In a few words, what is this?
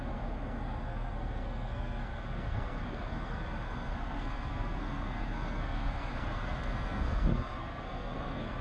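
truck engine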